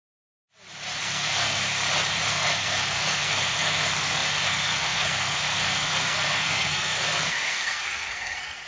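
Handheld power cutter, a yellow cordless grinder, cutting into the house wall: a loud, steady grinding that starts about half a second in. Its low hum stops near the end and the grinding then fades away.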